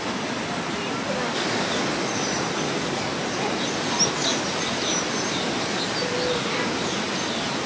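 Small birds chirping in quick, high, scattered calls over a steady rush of running water, with one sharper, louder chirp about four seconds in.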